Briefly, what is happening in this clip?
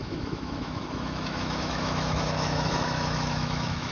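Hammerhead Mudhead 208R buggy's small single-cylinder engine running.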